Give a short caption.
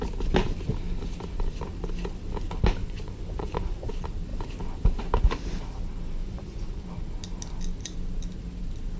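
Hand screwdriver driving screws into the plastic casing of a patient-simulator mannequin's arm: irregular small clicks and scraping, with a handful of sharper clicks spread throughout.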